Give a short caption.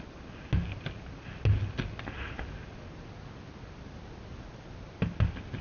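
Distant aerial firework shells bursting: a run of sharp bangs, some in quick pairs.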